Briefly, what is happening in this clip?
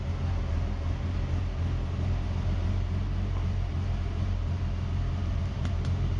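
Panhard Dyna Junior's air-cooled flat-twin engine running steadily.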